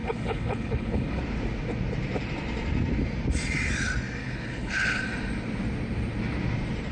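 Steady low rumble from the steel truss bridge close by, which is noisy, swelling about three seconds in, with two short hissing passes soon after. A woman's chuckle trails off in the first second.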